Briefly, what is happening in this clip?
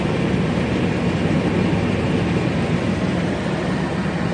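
A 2017 Gree 10,000 BTU window air conditioner running in cooling mode: a steady fan and compressor hum.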